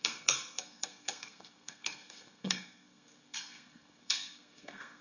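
Chopsticks clicking against a stainless steel bowl while beating eggs: a run of sharp ticks, about four a second at first, slowing to about one a second after the first two seconds.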